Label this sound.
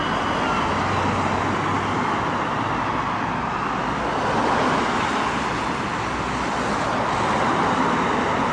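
siren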